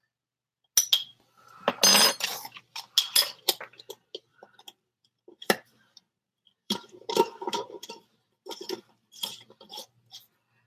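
Metal spoons and pots clinking and clattering in irregular bursts of sharp strokes, starting about half a second in: kitchen utensils and cookware being handled while spices are added to pots.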